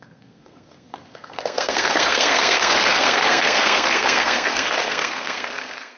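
Audience applauding in a concert hall: a few scattered claps about half a second in swell quickly into full applause, which then cuts off suddenly near the end.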